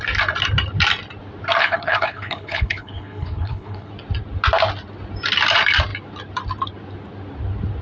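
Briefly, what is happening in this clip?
Hard plastic toy fruit and vegetable pieces being handled: picked up, knocked together and set down on a mat and in a plastic basket.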